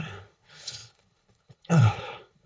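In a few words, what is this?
breathing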